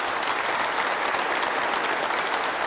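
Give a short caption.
Audience applauding steadily.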